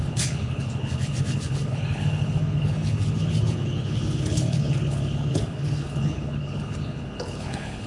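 Hands kneading and rubbing stiff flour dough in a stainless steel mixing bowl, with a few sharp clicks against the bowl. A steady low hum runs underneath.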